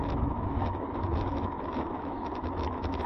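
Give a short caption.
Riding noise from a bicycle picked up by its handlebar-mounted camera: tyres rumbling on pavement and a dense run of small rattles and clicks from road vibration, over a steady thin whine.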